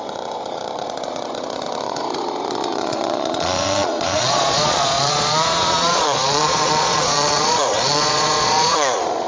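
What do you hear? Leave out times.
Two-stroke Stihl chainsaw engine revving up and down in quick repeated swings.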